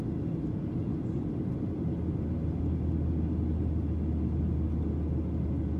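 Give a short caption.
Cabin noise of a Boeing 737-800 in flight, heard from a seat over the right wing: its CFM56-7B engines and the airflow make a steady, loud low rumble with a faint steady whine above it.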